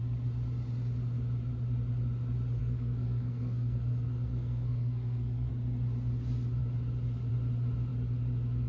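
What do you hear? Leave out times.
Steady, loud low machine drone with a constant hum, like a running motor or fan.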